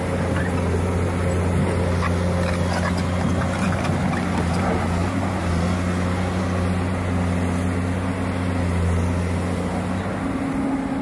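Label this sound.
excavator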